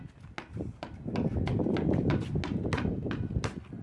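Rapid, irregular light knocks on pavement, about four a second, over a low rumble that swells in the middle.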